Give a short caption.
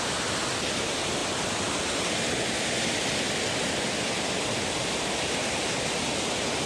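Waterfall pouring into a pool, its whitewater rushing loudly and steadily.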